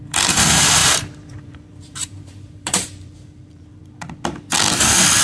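Cordless power driver with a socket spinning out the two 10 mm bolts that hold the metal keeper over a transmission valve body's torque converter clutch solenoid. There are two short runs, each a little under a second, about four seconds apart, with light clicks of small metal parts being handled between them.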